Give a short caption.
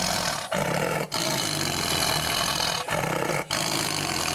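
Big cats roaring, loud and sustained, in a string of short clips joined by abrupt cuts.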